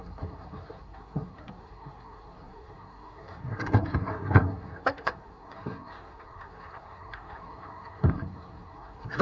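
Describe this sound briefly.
Irregular clicks, knocks and rattles of one-handed bar clamps being set and squeezed onto wooden strips laid along a PVC pipe.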